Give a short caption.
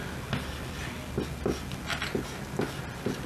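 Marker writing on a small whiteboard paddle: faint, scattered short strokes.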